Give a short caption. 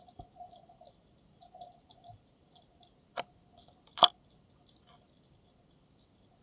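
Underwater ambience heard through a camera's sealed dive case: irregular clicks and crackles with a few sharper snaps.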